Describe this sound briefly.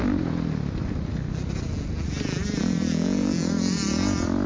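Motocross dirt bike engine at race pace, revving up and dropping back again and again as the rider accelerates and backs off around the track.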